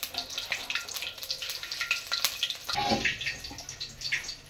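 Cumin seeds sizzling and crackling in hot ghee in a steel karahi: the tadka for the kadhi. About three seconds in, the crackle thins out and a lower, duller sound takes over.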